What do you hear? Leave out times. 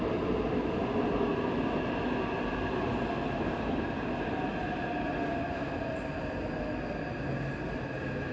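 Taipei Metro C371 train pulling into a station and braking to a stop.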